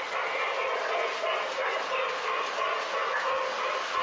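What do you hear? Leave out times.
O-gauge toy train, a RailKing Hiawatha locomotive pulling Lionel passenger cars, rolling along three-rail tubular track with a steady rolling rumble and clatter of wheels on the rails.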